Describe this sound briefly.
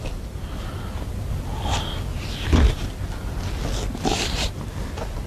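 A paintbrush being cleaned.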